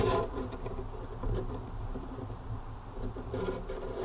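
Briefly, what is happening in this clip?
A paper strip rubbing and rasping against a wooden frame in a sound-art installation.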